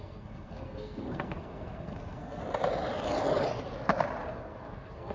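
Wheels rolling on pavement, swelling and fading as something passes close by, with a few sharp clacks; the sharpest comes just after three and a half seconds in.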